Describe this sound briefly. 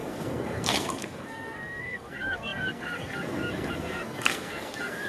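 A flock of birds making many short, overlapping calls over a steady rushing noise.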